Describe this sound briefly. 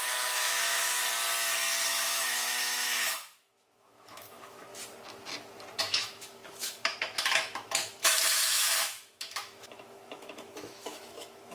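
Cordless drill running under load in two long steady runs.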